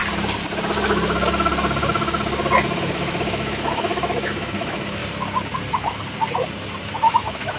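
A crowd of guinea pigs calling: one long, rapidly pulsing, buzzy call lasting about four seconds, then short squeaks near the end.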